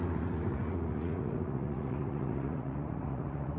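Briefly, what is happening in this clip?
Road traffic.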